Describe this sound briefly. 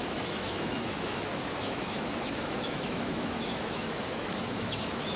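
Steady outdoor background noise, with a few faint, short, high chirps scattered through it.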